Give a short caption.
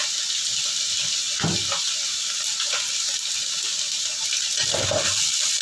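Rice vermicelli stir-frying in a wok.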